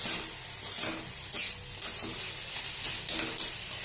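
A spatula scrapes and stirs a bottle-gourd peel and chickpea stir-fry around a metal wok, over the steady sizzle of frying. The scrapes come irregularly, about seven in four seconds.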